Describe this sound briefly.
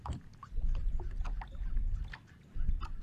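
Water lapping against a small boat's hull, with wind rumbling in gusts on the microphone and scattered light clicks and taps of handling on board.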